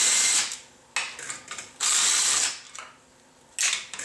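DeWalt cordless driver spinning out the clutch-cover bolts in short runs, one at the start and another about two seconds in, with softer clicks and rattles between the runs.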